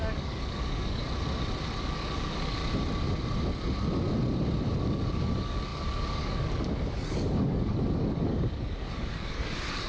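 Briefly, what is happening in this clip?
Riding on a motorcycle: wind rushing over the microphone mixed with the engine running steadily.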